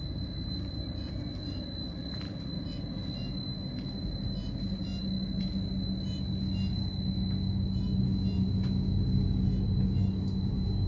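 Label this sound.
electric train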